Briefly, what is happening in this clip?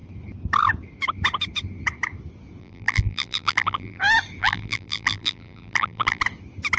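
Watercock calls played as a hunting lure: quick call notes repeating in clusters over and over, some sliding in pitch, with a steady high whine beneath them.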